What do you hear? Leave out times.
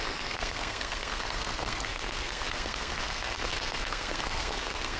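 Steady rain falling on leaves, with many individual drops ticking throughout.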